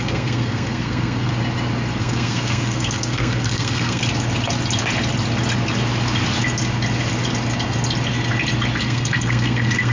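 Cooking water draining from an instant jjajang ramyeon cup, trickling in a thin stream and dripping into a stainless steel sink, over a steady low hum. This is the step of pouring off the water before the sauce goes in.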